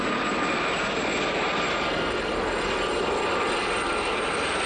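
Several Westland Gazelle helicopters flying past in formation, their Turbomeca Astazou turboshaft engines and rotors making a steady, continuous noise with a high, even whine running through it.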